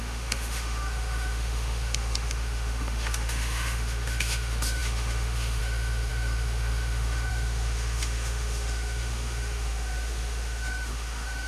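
2002 Ford Thunderbird's 3.9-litre V8 idling steadily, heard from near the exhaust tip, getting louder toward the middle and easing off near the end. A thin steady whine sits above the exhaust, with a few light clicks.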